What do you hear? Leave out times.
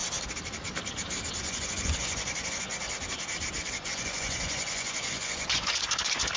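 Hand scrubbing and sanding the worn, flaking paint on an air compressor's steel pressure tank, a continuous scratchy rubbing that comes and goes with the strokes.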